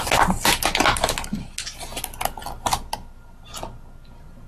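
Clear plastic clamshell container clicking and crackling as its snap lid is pried open: a quick run of sharp clicks that thins out after about two seconds.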